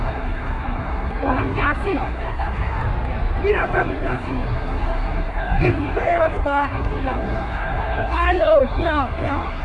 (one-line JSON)
{"title": "行政院, Taiwan - occupied the Executive Yuan", "date": "2014-03-23 21:08:00", "description": "University students occupied the Executive Yuan\nBinaural recordings", "latitude": "25.05", "longitude": "121.52", "altitude": "10", "timezone": "Asia/Taipei"}